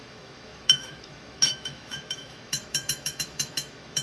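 A metal fork clinking, with each tap ringing briefly. A few separate taps come first, then a quick run of about eight near the end.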